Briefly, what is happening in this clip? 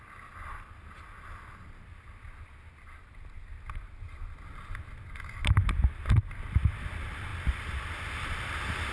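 Skis scraping and hissing over packed, groomed snow.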